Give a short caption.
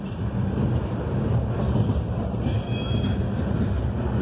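Loaded coal hopper cars rolling past at trackside.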